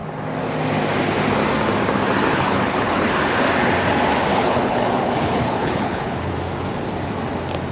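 Steady rushing noise of wind and street traffic picked up through the open car window, swelling about half a second in and easing off near the end, with the car's low engine hum underneath.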